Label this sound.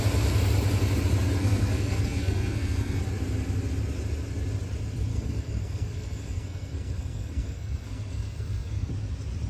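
freight train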